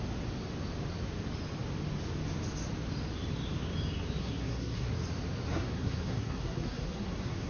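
Outdoor ambience: a steady low background rumble with a constant thin high whine over it. Scattered faint, short high chirps come in the middle, and there is one sharp click a little before six seconds.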